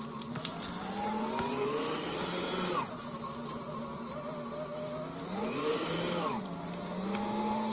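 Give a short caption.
Royal micro-cut paper shredder running as cardboard and paper packaging is fed through it, its motor buzzing with a pitch that swells and falls several times as pieces pass through the cutters, with sharp crackles of cardboard being cut.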